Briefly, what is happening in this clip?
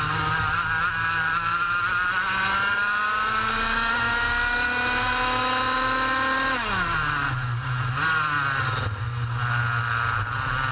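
Racing kart engine heard from onboard at full throttle, its pitch climbing steadily up the straight.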